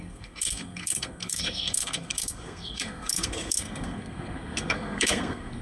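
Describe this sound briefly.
Socket ratchet wrench clicking as it turns the 14 mm nut on the power steering pump mounting.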